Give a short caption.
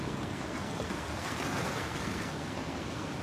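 Steady rushing roar of a river in heavy flood, its fast brown water churning and pouring over and past obstructions.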